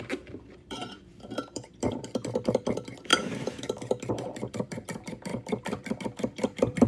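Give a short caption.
Eggs and almond milk being beaten in a bowl with a metal utensil for French toast batter.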